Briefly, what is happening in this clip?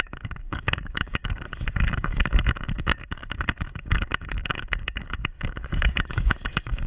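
Irregular knocking and rustling of a harness-mounted action camera jostled on the back of a Scottish deerhound as the dog moves from the lake onto grass and runs, with its shaggy fur brushing against the microphone.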